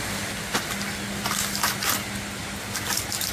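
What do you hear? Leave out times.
Irregular clicks and crinkles of plastic medicine packets and ampoules being handled and sorted in a clear plastic box.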